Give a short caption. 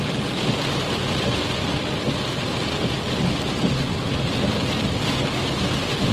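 Heavy rain beating on a car's windshield and roof, heard from inside the moving car as a loud, steady, dense hiss.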